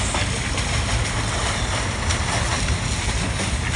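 Steady low wind rumble on a phone's microphone, even in loudness throughout.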